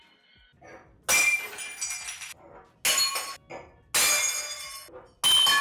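IKEA drinking glasses knocked off a table, smashing one after another on a ceramic tile floor: four loud crashes about a second or so apart, each trailing off in a tinkle of glass shards.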